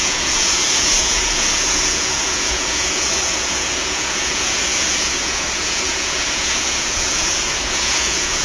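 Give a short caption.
A steam locomotive's safety valve lifting and blowing off.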